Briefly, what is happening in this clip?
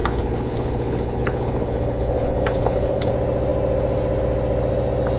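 Ribbed metal fiberglass consolidator roller worked back and forth over wet resin and glass cloth, giving scattered small clicks and crackles, over a steady mechanical hum.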